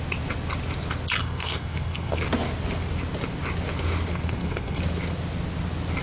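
A person chewing and biting food close to the microphone, with a few faint clicks over a low steady hum.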